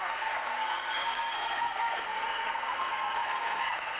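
Audience applauding steadily, with a faint wavering tone running through the clapping.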